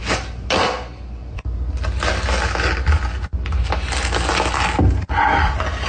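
A knife crunching and cracking through a crisp toasted quesadilla as it is cut, with a sharp clack about half a second in.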